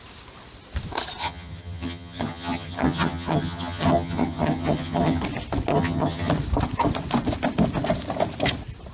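Footsteps of two children running on wooden decking: a quick, irregular patter of steps that starts about half a second in and gets louder from about two and a half seconds in.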